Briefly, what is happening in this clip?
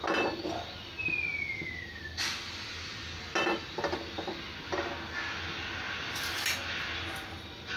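Kitchen clatter: about half a dozen sharp, irregularly spaced knocks and clinks of dishes and utensils.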